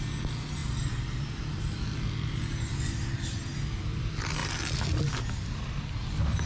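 A steady low background rumble, with a brief rustle about four and a half seconds in as a hand strokes a tabby cat's fur close to the microphone, and a couple of faint clicks.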